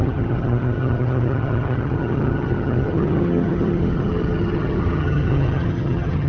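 Motorcycle engine running steadily as the bike is ridden through flood water, its note shifting about six seconds in.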